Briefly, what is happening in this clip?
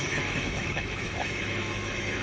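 Car cabin noise on the move.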